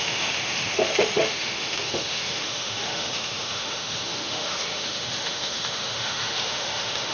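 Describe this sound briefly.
Spiced vegetables frying in a hot nonstick kadai with a steady sizzle, as water is poured into the pan from the side and hisses against the hot oil and masala.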